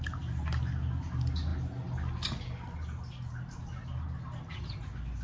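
Eating sounds: wet chewing and mouth noises with scattered small clicks and scrapes of a plastic spoon in a paper cup of chili, the sharpest click about two seconds in. A steady low hum sits underneath.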